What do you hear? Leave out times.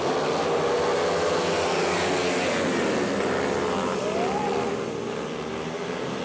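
Speedway motorcycles racing on a dirt oval, their single-cylinder engines rising and falling in pitch as the riders rev through the turns.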